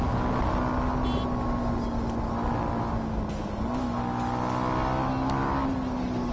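Single-cylinder motorcycle engine running at steady revs while riding, its pitch holding level with a brief small rise about three and a half seconds in.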